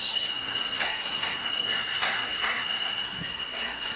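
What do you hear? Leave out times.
New York City subway train approaching through the tunnel and running in along the platform, growing louder, with a steady high-pitched wheel squeal.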